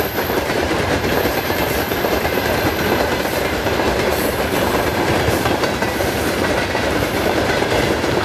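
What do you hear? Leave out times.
A freight train's wagons, covered hoppers and open gondolas, rolling past with wheels clacking over the rail joints.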